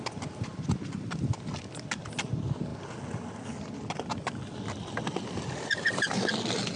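Fast, irregular clatter of clicks and taps from a kick scooter's small wheels on concrete. A quick run of short high chirps comes about five and a half seconds in.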